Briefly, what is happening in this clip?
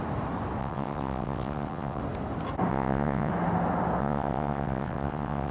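Outdoor background of road traffic.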